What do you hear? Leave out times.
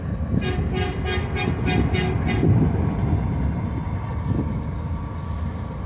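GE Evolution-series diesel locomotives, an ES40DC leading an ES44AH, idling at a standstill with a steady low rumble.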